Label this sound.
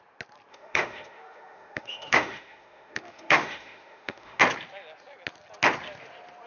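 football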